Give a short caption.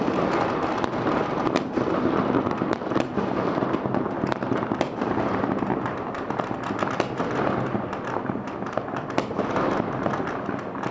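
Fireworks and firecrackers going off all over the city at once: a dense, continuous crackle of countless overlapping bangs and pops that never lets up.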